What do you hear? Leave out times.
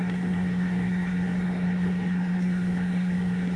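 Steady low machine hum that does not change, with a strong low pitched drone.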